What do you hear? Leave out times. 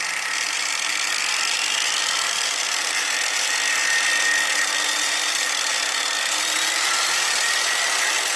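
Corded angle grinder running without load on reduced voltage from a 220 V, 2000 W speed controller.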